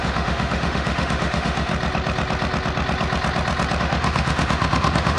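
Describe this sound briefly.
A canal longboat's 16 H.P. Petter engine, heard on board, running with a steady rapid firing beat.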